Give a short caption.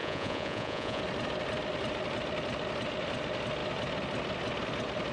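John Deere 5200 tractor's three-cylinder diesel engine running steadily at idle.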